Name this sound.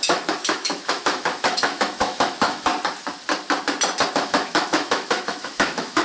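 spatula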